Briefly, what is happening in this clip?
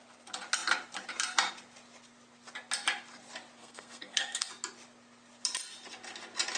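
Irregular metallic clinks and clatter of an adjustable wrench and a threaded tailstock screw being worked on a steel lathe frame, as wooden spoke pieces are clamped in place.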